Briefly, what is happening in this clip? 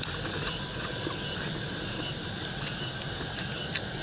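Steady chirring of an insect chorus.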